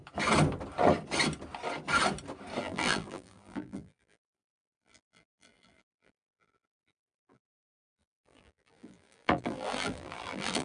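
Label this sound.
hand plane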